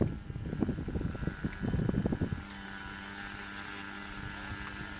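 Wind buffeting the microphone, then about halfway through a model airplane's engine starts running at a steady, even hum.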